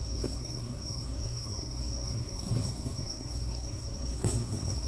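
Crickets chirping in a steady high trill, with one sharp smack about three-quarters of the way in, typical of a punch landing.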